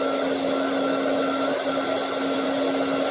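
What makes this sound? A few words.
hot-air blower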